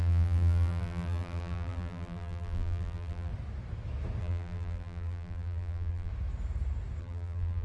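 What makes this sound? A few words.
rumble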